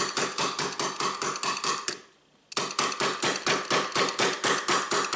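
Small hammer tapping a tiny pin punch to drive a roll pin out of a Beretta 92 slide's decocker against a wooden block: fast, even light strikes, about six or seven a second, each with a short metallic ring. The tapping stops for about half a second a little over one and a half seconds in, then carries on.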